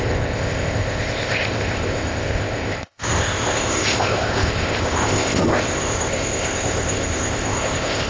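Steady rushing outdoor ambient noise with a brief dropout about three seconds in. A faint, thin, high steady whine runs through parts of it.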